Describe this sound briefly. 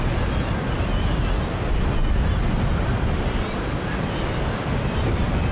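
Wind buffeting the microphone with a steady low rumble, over the wash of sea surf breaking on the rocks below.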